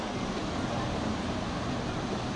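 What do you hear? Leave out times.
Steady wash of ocean surf mixed with wind noise on the microphone, an even rushing hiss with no breaks.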